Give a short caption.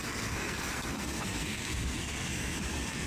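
Shallow river running over stones, a steady rushing with a low rumble beneath it, and a few faint splashes as a dog wades.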